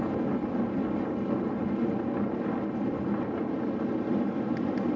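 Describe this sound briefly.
Steady wind noise rushing over the camera's microphone while riding a road bike at speed.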